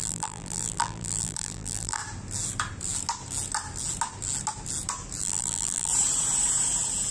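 Fishing reel being worked by hand: sharp mechanical clicks about twice a second, then a steady high hiss from about five seconds in.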